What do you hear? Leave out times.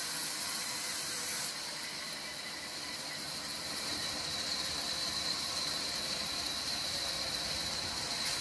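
Sawmill's vertical band saw running and ripping a log lengthwise: a steady loud whine and hiss of the blade cutting wood over the machine's hum.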